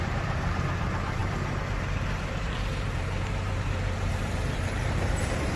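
Kubota DC-70 combine harvester's diesel engine running steadily with a low, even hum as the machine is driven on its tracks across a truck bed.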